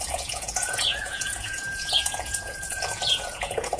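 Water pouring in a steady stream from an enamel kettle into a bowl of kefir.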